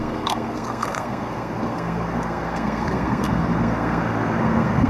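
A person chewing crunchy cheese-flavoured Clover chips, with a few sharp crunches in the first second and a half, then quieter chewing.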